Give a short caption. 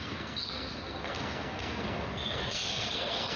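Basketball game sounds in an echoing sports hall: many short, high squeaks of sneakers on the court floor, a ball bouncing, and players' voices.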